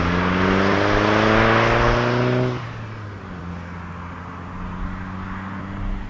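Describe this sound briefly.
2017 Volkswagen GTI's turbocharged 2.0-litre four-cylinder accelerating away.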